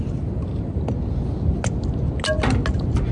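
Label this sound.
bread knife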